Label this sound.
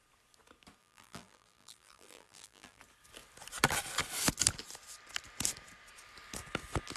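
handling noise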